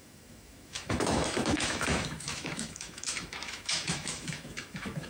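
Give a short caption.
Quick, irregular clicking and tapping of small animals' claws and paws on a wooden plank floor as they scamper.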